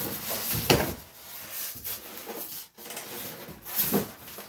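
Cardboard box and foam packing rubbing and scraping as a serger is pulled out of its box, with two louder knocks, about a second in and near the end.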